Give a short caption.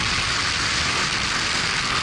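Racing kart's four-stroke engine running at speed under heavy wind noise on the onboard microphone.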